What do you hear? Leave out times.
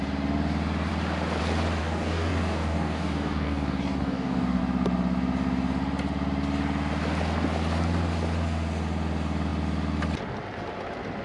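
Mitsubishi 4x4 ute driving along a dirt bush track, its engine running with a steady low drone that rises and falls slightly in pitch, mixed with road and body noise.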